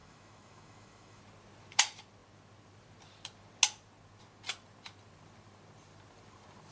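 Sharp plastic clicks from a maxi four-colour photo ball pen being fitted together and handled: five clicks over about three seconds, the first and third loudest.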